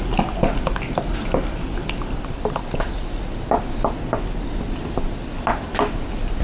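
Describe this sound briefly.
A utensil clicking and tapping against a glass bowl while batter is stirred, in irregular bursts of light knocks with soft wet squishing between them.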